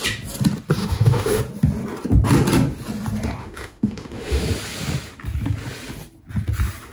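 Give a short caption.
A cardboard box being opened by hand: the tab pulled free, flaps folded back and cardboard inserts shifted, giving irregular scraping, rustling and knocking.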